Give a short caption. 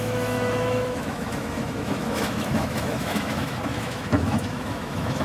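Wheel loader running under load as it pushes brush and soil with a front-mounted dozer blade.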